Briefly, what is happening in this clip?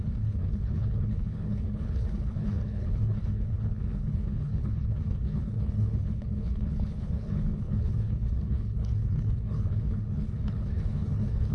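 Steady low rumble of wind buffeting the microphone of a camera on a moving road bike.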